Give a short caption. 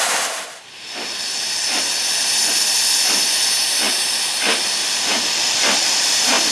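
Steam locomotive.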